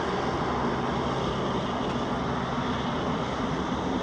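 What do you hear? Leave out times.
Boeing 747-8 freighter's four GEnx jet engines running at low taxi power.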